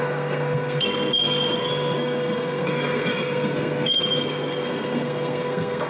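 Forge-shop machinery: a steady hum with scattered metallic clicks and knocks, and two brief high metal squeals, the first about half a second in and the second about three and a half seconds in, as hot steel shell forgings are worked in a press.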